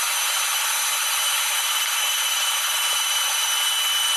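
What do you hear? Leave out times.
Vacuum cleaner running steadily with a high whine as its nozzle works over the dust on a portable air conditioner's coils.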